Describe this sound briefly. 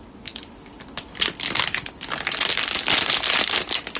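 Plastic snack packet crinkling in the hands.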